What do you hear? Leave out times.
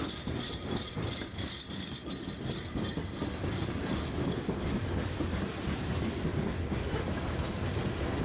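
Loaded freight-train hopper cars rolling past close by, a steady rumble of steel wheels clicking over the rail joints.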